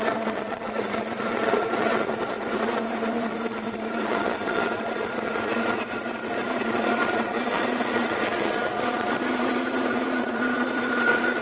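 A Northern Ireland Railways diesel train heard from an open window while it is moving. There is a steady engine drone with rushing wind and wheel-on-rail noise, and the pitch edges up slightly near the end.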